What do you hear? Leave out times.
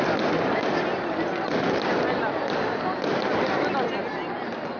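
Aerial fireworks going off overhead in a rapid series of pops and crackles, over the continuous chatter of a large crowd.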